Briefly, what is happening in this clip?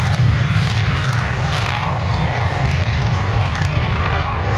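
Jet aircraft engine running at high power during a takeoff run: a steady, heavy rumble with a hiss above it.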